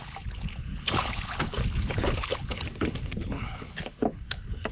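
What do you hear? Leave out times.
Hooked redfish splashing and thrashing at the water's surface as it is pulled up by the line.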